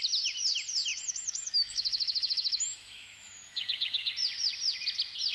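Songbirds singing in a forest: many quick downward-sliding chirps overlapping, with a fast even trill about two seconds in and a short lull just after it.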